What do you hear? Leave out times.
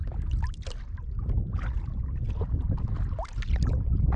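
A kayak on the sea: water and paddle sounds, with wind rumbling on the microphone and sharp knocks at times.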